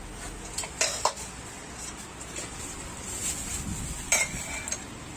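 Stainless-steel pots, bowls and a spoon clinking and knocking while gupchup potato masala is mixed by hand. A scatter of sharp metal clinks, one about four seconds in ringing briefly.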